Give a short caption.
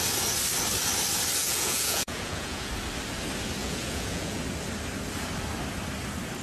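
Food frying in a pan on a portable gas stove.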